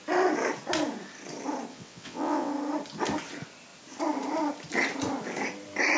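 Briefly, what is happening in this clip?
Two Chinese crested puppies growling and yapping in short repeated bursts as they play-fight.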